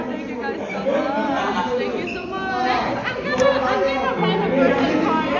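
Excited chatter of several voices talking over one another.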